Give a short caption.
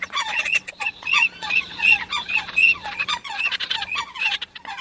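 Eurasian coot and common teal calls mixed together: a continuous run of short, repeated whistled notes and squawks, most of them high and some lower, over a faint steady hum.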